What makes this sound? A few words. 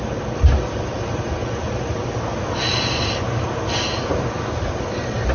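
kettlebell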